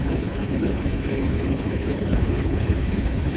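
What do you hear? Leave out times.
Freight cars of a passing train rolling by close at hand: a steady rumble of steel wheels on rail.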